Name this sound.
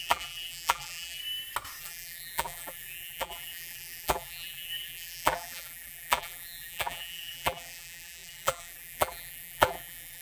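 machete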